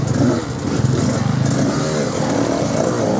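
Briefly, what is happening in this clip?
Enduro dirt bike engines revving hard, rising and falling with the throttle as the bikes climb loose ground.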